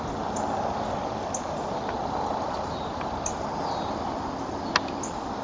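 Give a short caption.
Steady outdoor rush of shallow river water running over rock ledges.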